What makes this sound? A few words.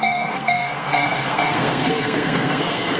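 level crossing bell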